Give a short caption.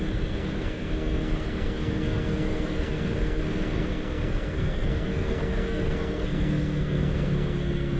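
Honda CBR650R's inline-four engine running at highway speed, with wind rushing over the microphone.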